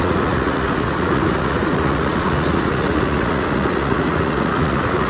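Steady rushing outdoor background noise, with a thin, steady, high-pitched insect drone above it.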